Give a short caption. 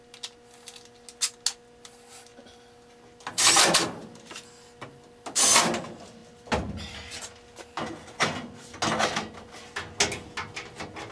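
Sheet-metal furnace access panels being handled and fitted back onto the furnace cabinet.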